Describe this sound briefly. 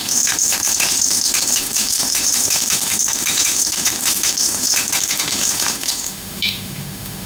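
Egg deep-frying in hot oil in a wok, crackling and spitting with a steady hiss.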